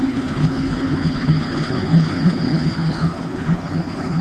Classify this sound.
Sound effects > Vehicles